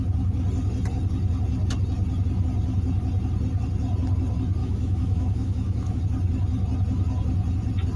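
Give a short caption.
Car engine idling, heard inside the cabin as a steady low rumble, with a few faint clicks.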